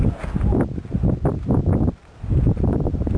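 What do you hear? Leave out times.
Wind buffeting the camcorder's microphone in low, rumbling gusts.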